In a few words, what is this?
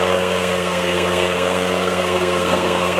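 boat engine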